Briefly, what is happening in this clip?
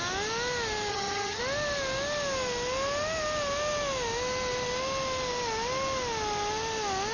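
Pneumatic right-angle die grinder spinning a small wire wheel to scrub epoxy off a VW AS41 engine case: a loud, steady air-tool whine over a hiss, its pitch wavering up and down.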